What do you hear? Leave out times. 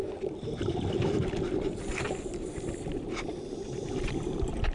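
Scuba regulator breathing heard underwater through a GoPro housing.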